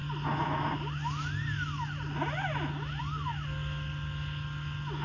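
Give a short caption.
Stepper motors of a small hobby-built CNC pen plotter whining as it draws PCB traces, the pitch sweeping up and down in arcs as each move speeds up and slows down, over a steady low hum.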